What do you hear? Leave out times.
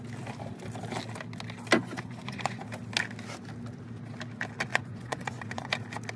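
Scattered light plastic clicks, taps and rattles as an engine-bay fuse box and its ribbed plastic cover are handled and fitted into place. A faint steady hum runs underneath.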